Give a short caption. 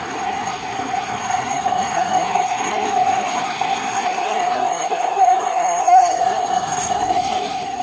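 Diesel trucks labouring up a steep grade.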